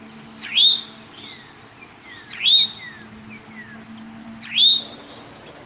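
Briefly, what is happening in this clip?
Male eastern towhee giving its alarm call.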